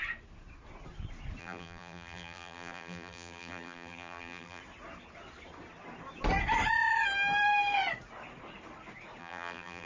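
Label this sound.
quail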